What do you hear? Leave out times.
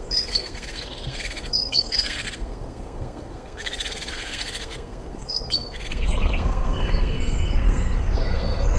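Birds calling.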